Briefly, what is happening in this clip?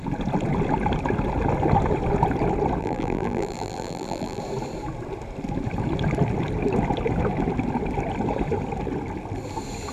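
Scuba diver breathing through a regulator underwater.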